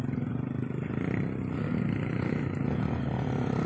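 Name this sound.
motorcycle engine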